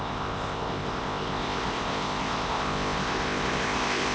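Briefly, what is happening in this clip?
Rubber-tyred Santiago Metro Line 1 train running.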